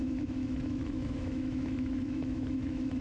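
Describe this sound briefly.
Electric motor and propeller of an RMRC Strix Strato-Surfer running steadily under power in level flight, one unchanging tone with wind rushing over the nose-mounted GoPro's microphone.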